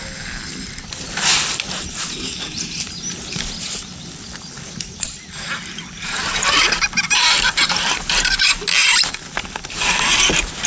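Baitcasting reel: a sharp click about five seconds in, then the handle is cranked and the reel whirs and clicks as the line and jig are reeled in.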